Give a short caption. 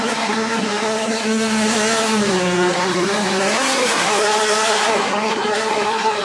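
Race car engines at high revs passing on a wet circuit, their notes rising and falling.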